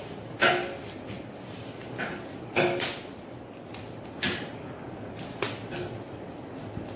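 Banana leaves being laid over vegetables in a large metal cooking pot: about four brief, crisp rustles and light knocks against the pot as each leaf goes down, over a steady background hiss.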